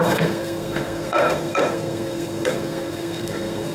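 A plastic dough scraper scraping and knocking against a glass mixing bowl as soft risen yeast dough is turned out onto a silicone mat: a few sharp clicks and knocks over a faint steady hum.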